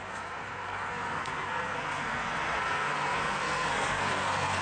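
A car approaching on a wet street, its tyre and engine noise a steady hiss that grows steadily louder.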